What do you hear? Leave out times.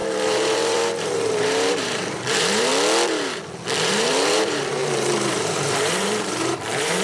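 Demolition derby cars' engines revving hard and falling back again and again, several engines at once, with a few sharp bangs of cars hitting each other.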